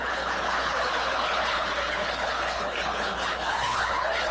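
Audience laughing steadily, a spread of many people's chuckles that rises as the comedian stops talking and carries on for several seconds. A brief low thump comes near the end.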